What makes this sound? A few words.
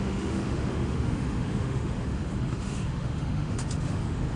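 spatula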